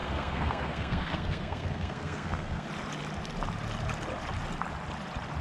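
Outdoor wind and water ambience: a steady rushing noise with an uneven low rumble of wind on the microphone and a few faint scattered ticks.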